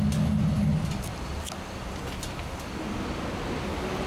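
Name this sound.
engine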